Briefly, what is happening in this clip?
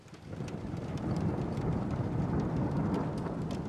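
Rolling thunder from a nearby storm.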